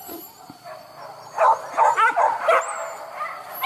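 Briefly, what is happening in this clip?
Leashed hunting dogs yelping and whining in short, high cries that come in several clusters.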